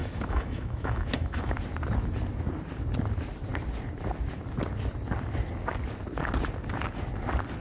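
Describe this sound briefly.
Footsteps crunching on a crushed-gravel trail at a steady walking pace, over a low, steady rumble.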